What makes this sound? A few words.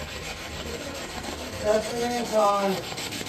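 growl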